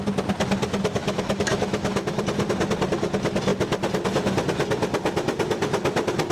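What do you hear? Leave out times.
Antique engine running, its exhaust making a fast, even train of sharp pops over a steady low hum.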